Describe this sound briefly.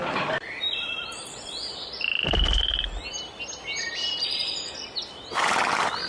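Woodland ambience of many short, high animal chirps and calls.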